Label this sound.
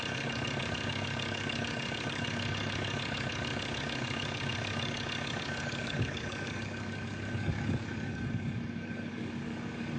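diesel engine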